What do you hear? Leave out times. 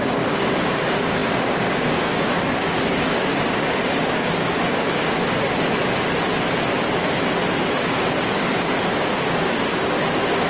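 Ocean surf breaking on a rocky shore, heard as a steady, even rush with no single wave standing out.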